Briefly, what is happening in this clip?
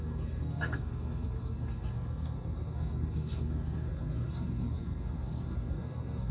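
A steady, evenly pulsing high-pitched insect trill runs throughout over a low steady rumble, with a few light clicks scattered through it.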